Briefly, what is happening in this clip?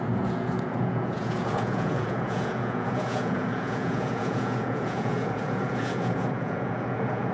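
Running noise of a 485-series electric train heard from inside the passenger car: a steady rumble of wheels on rail with a low hum.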